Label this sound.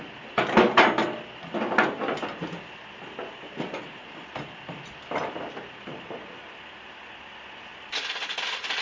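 chain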